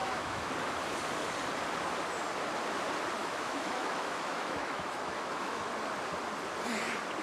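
Steady outdoor background noise: an even rush with no distinct events, and a few brief sharper sounds near the end.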